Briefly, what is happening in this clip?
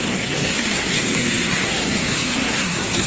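N-scale model trams running on their track: small electric motors whirring and wheels rattling and clicking steadily over the rails, with a crackly edge.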